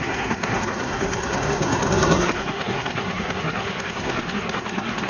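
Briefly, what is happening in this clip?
Kubota combine harvester's diesel engine running hard with a fast, steady clatter while the machine is bogged in deep mud.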